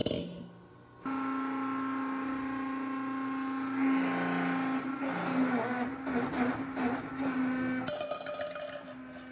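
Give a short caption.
Hydraulic press pressing a flat bottom into a domed steel wok blank.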